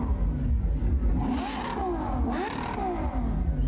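Ferrari 812's naturally aspirated V12 being revved in quick repeated blips, its pitch rising and falling several times in a row.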